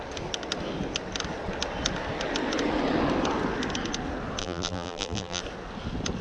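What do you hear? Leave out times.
Wind rushing over the microphone of a moving bicycle.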